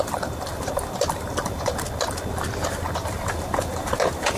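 A dog eating dry kibble from a stainless steel bowl. Sharp crunches and clinks of pellets against the metal come about once a second, the loudest about four seconds in, a slow pace as it picks at the last few pellets.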